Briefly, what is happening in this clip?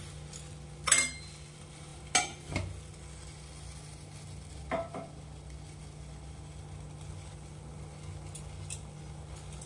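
A metal spoon clinking and scraping against a steel cooking pot. A few scattered clinks come first.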